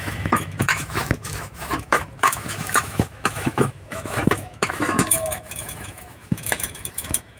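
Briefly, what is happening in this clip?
Hands kneading maida dough in a stainless steel bowl: irregular knocks and sharp metallic clinks as the dough is pressed and turned against the bowl.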